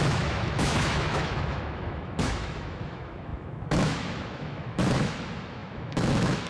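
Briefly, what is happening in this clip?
Daytime fireworks display.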